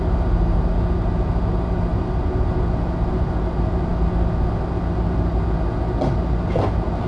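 Steady low background hum of a room's machine noise, with two short sharp clicks about half a second apart near the end.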